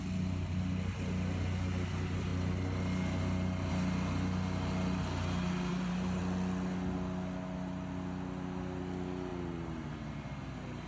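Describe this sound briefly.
Engine of a Wright Stander ZK commercial stand-on mower running under load, growing steadily louder as the mower comes closer.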